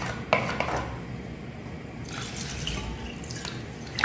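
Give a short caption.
Water being poured into a metal pressure cooker of chicken and masala, splashing, with irregular clinks and knocks of metal vessels.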